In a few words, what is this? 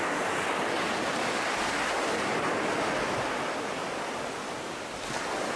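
surf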